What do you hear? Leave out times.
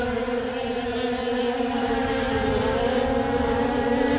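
A pack of 85cc two-stroke speedway bikes racing, their engines held at high revs with the pitch wavering as the riders work the throttle through the bends.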